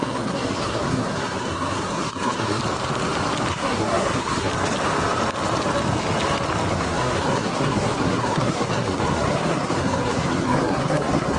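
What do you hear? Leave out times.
Sur-Ron electric dirt bike under way on wet pavement: the electric drive whines, its pitch rising and falling with speed, over a steady hiss of wet tyres, rain and wind.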